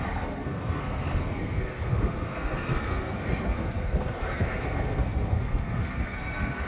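A Dash 8 Q400's Pratt & Whitney PW150A turboprop engine running at ground idle just after start-up, while the other engine is not yet started. The sound is a steady rumble with a faint whine on top.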